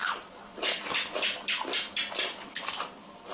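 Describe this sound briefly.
Close-up eating sounds: chewing and lip smacks, a string of short wet clicks.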